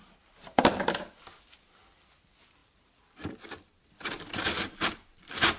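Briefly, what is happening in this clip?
A cardboard box and a stack of sanding discs being handled: irregular rustling, scraping and light knocks as the discs are pulled from the box and pressed into a plastic holder.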